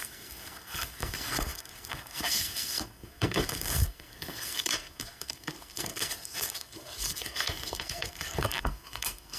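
Packaging of a vinyl record being torn open and handled: irregular tearing, crinkling and rustling of wrapping and cardboard sleeve, with a few sharp taps and scrapes, the loudest stretch a little over a third of the way in.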